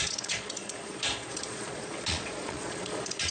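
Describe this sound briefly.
Torque wrench set to 45 foot-pounds tightening cast-iron cover bolts: short bursts of rapid ratchet clicks as the handle swings back, with single sharp clicks in between.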